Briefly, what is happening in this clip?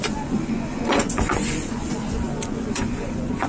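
Hand-work on an LED TV panel: irregular light clicks and taps as tools and a multimeter with its probe leads are handled on the panel.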